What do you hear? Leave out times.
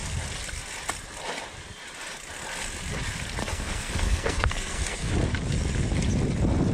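Mountain bike descending a rough dirt trail: tyres rolling over the ground and the bike rattling and knocking over bumps, with wind buffeting the camera microphone.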